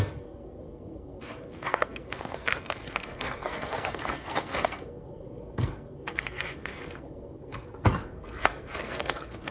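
Parchment paper crinkling and rustling as it is pulled out from under burger patties in a glass baking dish, with a few sharp knocks as the patties are lifted and set down.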